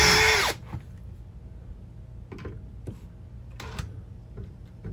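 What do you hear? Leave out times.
DeWalt cordless drill boring dowel holes into a wooden board through a metal drill-guide jig.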